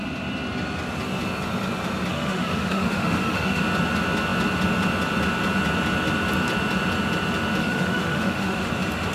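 Chinese diesel air heater running steadily on its first use, now blowing warm air: a constant hum with a high whine over it that grows a little stronger about a second in.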